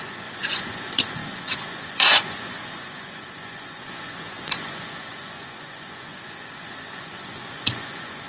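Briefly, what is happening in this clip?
Irregular sharp clicks and snaps of rubber loom bands being stretched onto the clear plastic pegs of a Rainbow Loom, with fingers tapping the plastic.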